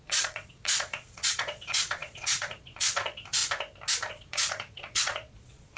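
Pump spray bottle of Toppik fibre holding spray misting onto the hair: a quick run of short hisses, one with each pump, about two a second and about a dozen in a row.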